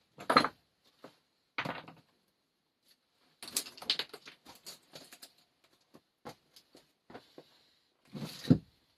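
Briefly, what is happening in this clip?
Stones clinking and clattering against each other in short irregular bursts, separated by brief pauses, as rocks are handled and set down.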